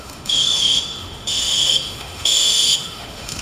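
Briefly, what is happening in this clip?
Fire alarm sounding the three-beat evacuation pattern.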